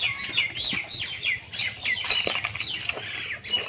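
Small birds chirping: a dense run of short, high chirps, many of them falling in pitch, several a second.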